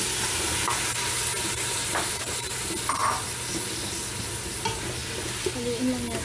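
Beef tripe sizzling in hot oil in a metal pot with sautéed garlic, onion and ginger, a steady frying hiss. A few light knocks of a utensil or bowl against the pot.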